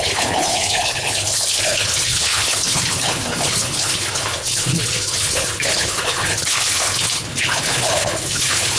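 Kitchen tap running into the sink as a container is rinsed out, the water splashing in uneven surges.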